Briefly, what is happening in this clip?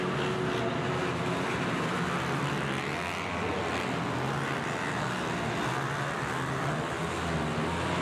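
Several small minibike engines racing together, their pitches rising and falling as the riders rev through the laps. The sound carries in a large indoor arena hall.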